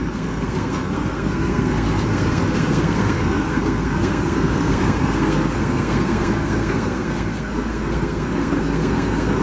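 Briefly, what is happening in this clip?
Claas Dominator 68 combine harvester's diesel engine running steadily at idle, a continuous low mechanical rumble.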